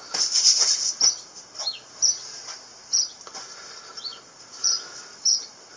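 Small birds chirping: short high chirps every half second or so, some dropping in pitch. A brief rustle sounds in the first second.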